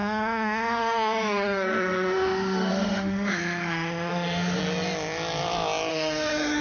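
Engines of race cars on a dirt track running hard under acceleration, their pitch climbing, easing off and jumping again about three and a half seconds in with a gear change.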